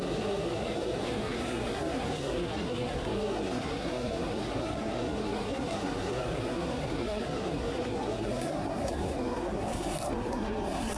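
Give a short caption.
Steady low rushing of wind and river water.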